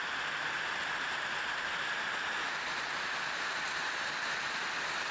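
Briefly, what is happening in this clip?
Heavy rain pouring down steadily, a dense even hiss of a tropical downpour.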